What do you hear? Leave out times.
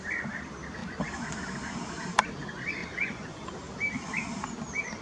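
European bee-eaters calling: short chirping calls at irregular intervals.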